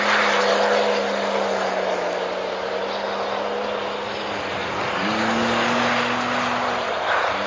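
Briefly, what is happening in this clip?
Car engine revving hard as a car slides on a snow-covered frozen ice track.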